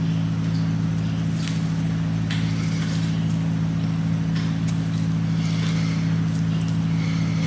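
A steady low hum that holds one unchanging pitch, with a few faint small clicks over it.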